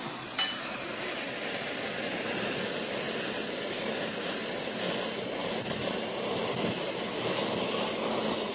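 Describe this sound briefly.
Handheld gas kitchen blowtorch burning with a steady, loud hiss.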